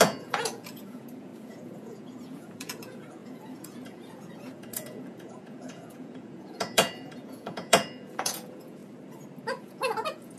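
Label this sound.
hammer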